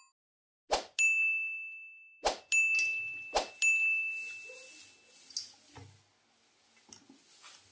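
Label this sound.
mixing bowl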